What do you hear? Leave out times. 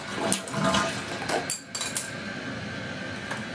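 A toilet flushing.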